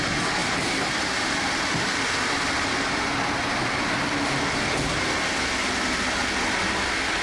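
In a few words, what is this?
train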